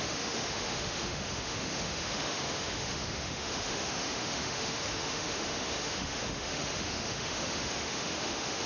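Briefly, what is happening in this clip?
Waterfall pouring over rock ledges into a pool.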